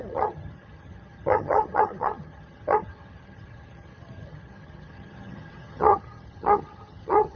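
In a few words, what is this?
dog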